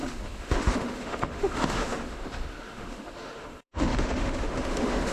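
Mountain e-bike riding down a rough trail: wind buffeting the camera microphone over tyre rumble and the bike's rattling, with a sharp knock about half a second in. The sound cuts out for a split second about three and a half seconds in, then the same riding noise carries on.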